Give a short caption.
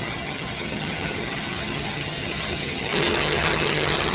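Steam locomotive at a heritage railway.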